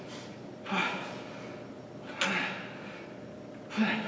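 A man breathing hard through an exercise set: three sharp, forceful exhales about a second and a half apart, each starting with a short grunt, in time with his dumbbell reps.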